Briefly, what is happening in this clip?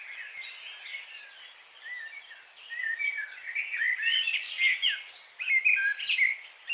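Small birds chirping in short bouts, several times, over a steady background hiss.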